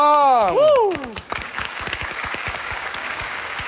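Studio audience applause begins about one and a half seconds in, following a loud, drawn-out call from a man's voice whose pitch falls.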